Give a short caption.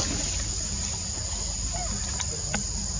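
Steady high-pitched insect drone.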